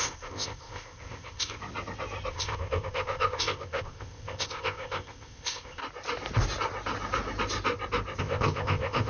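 Labrador retriever panting softly with fast, even breaths, mouth open. A short thump about two-thirds of the way through.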